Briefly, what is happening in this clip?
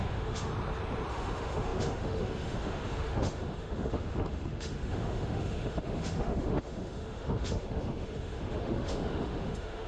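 Wind buffeting the microphone and road noise from a bicycle riding at speed, with a steady hum underneath.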